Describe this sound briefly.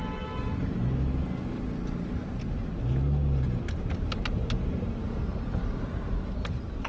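Car engine running at low speed, heard from inside the cabin as the car rolls slowly forward.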